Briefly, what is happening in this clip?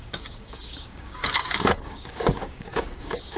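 Birds chirping faintly, with scattered light clicks and knocks of parts being handled under the bonnet as the dipstick goes back in and the oil filler cap is screwed on.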